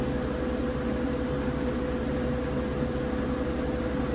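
Steady machine hum and hiss with one constant mid-pitched tone.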